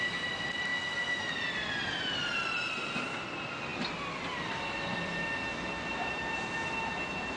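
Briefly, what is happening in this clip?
Metro-North electric multiple-unit train pulling in at low speed.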